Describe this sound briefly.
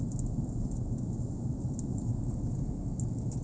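Steady low rumble of a jet airliner's engines and airflow heard from inside the passenger cabin, while the plane is on its descent.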